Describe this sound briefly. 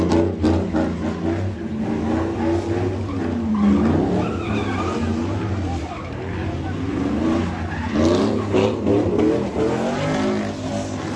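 Car engines revving, their pitch repeatedly rising and falling, with tyres skidding.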